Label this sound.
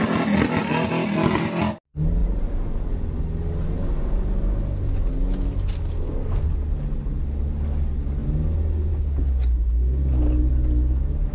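car engine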